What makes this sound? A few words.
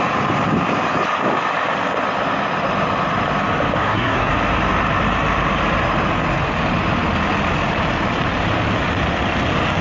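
diesel engine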